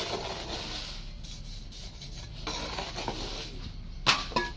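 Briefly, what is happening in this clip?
Hand trowel scraping and spreading wet cement mortar along a pipe mould in a couple of drawn-out strokes.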